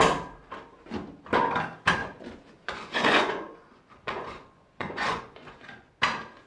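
Irregular wooden knocks and short scrapes, about one every half second to a second, with a longer scraping stretch midway: timber being worked and shifted by hand while the old ceiling beams are fixed.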